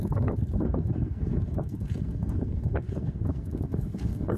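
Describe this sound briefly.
A PENN spinning reel working under heavy load during a fight with a big fish: irregular clicking and grinding from the reel over low rumbling wind and handling noise.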